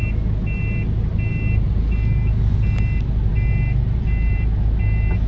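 Reversing warning beeper sounding a steady run of short high beeps, about two a second, over a vehicle engine running at low speed, heard from inside a car's cabin.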